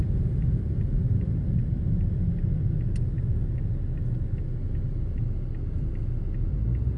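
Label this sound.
car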